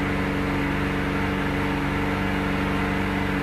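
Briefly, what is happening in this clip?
Steady low machine hum with a constant hiss underneath.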